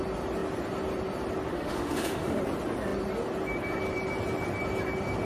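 Underground train running: a steady rumble with a low hum throughout, joined about three seconds in by a thin high whine.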